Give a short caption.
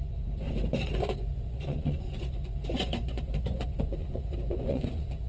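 Jeep engine running at a steady idle, a constant low drone, with scattered sharp knocks and rattles over it.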